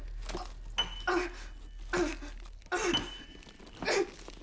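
Film soundtrack: a series of sharp knocks, about one or two a second and somewhat irregular, each with a short ringing tone, over a low hum.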